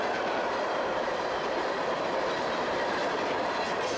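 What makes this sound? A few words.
freight train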